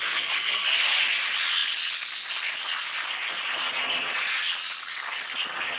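Motorcycle rear tyre spinning against the pavement in a smoky burnout: a steady rushing noise with no clear engine note.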